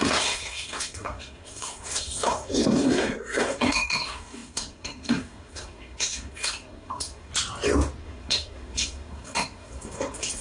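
A shared meal being eaten: chopsticks and spoons clicking and scraping against bowls and plastic food containers many times over, with chewing and slurping.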